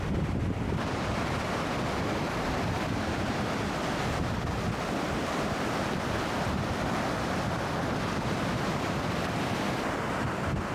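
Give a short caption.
Ocean surf washing onto a beach in a steady roar of noise.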